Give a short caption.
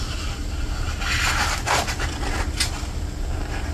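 Pages of a hardbound book being turned by a gloved hand: soft paper rustles and rubs.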